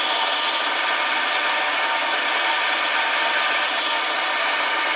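Small benchtop lathe turning mild steel dry at 250 RPM under power feed, a C-2 carbide insert taking a ten-thousandths cut. It makes a steady, even cutting hiss with the machine running.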